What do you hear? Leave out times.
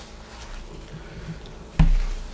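Someone eating instant noodles close to the microphone.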